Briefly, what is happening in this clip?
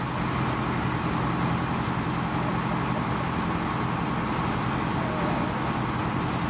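Fire engine's motor running steadily while pumping water to the hose lines: a constant low engine drone under a broad rushing noise.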